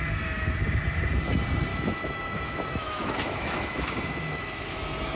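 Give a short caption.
Ford F650 Altec digger derrick truck running its hydraulic drill: a steady mechanical drone with a high, constant whine and a few light knocks.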